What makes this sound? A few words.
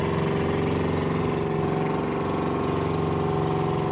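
boat engine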